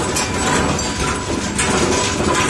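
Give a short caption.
Bullock carts moving along a tarmac road: the oxen's hooves clop irregularly and the carts' wooden spoked wheels rattle.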